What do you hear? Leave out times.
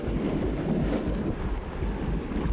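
Wind buffeting the microphone over the steady wash of sea waves, a low rumbling noise.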